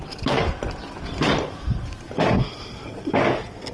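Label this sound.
footsteps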